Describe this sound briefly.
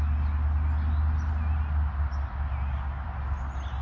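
A steady low rumble.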